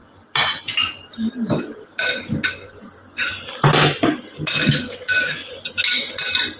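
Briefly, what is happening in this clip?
Utensils clinking and scraping against an aluminium pot and a glass bowl as rice is served.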